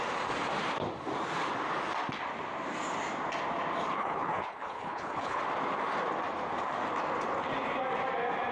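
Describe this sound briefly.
Ice hockey rink during play.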